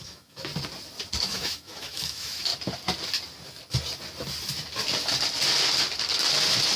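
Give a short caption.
Brown packing paper and a cardboard box rustling and crinkling as paper plates are pulled out.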